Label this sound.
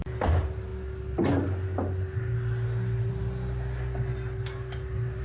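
combination square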